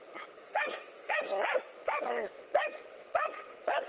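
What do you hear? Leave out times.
Dogs barking at a snake.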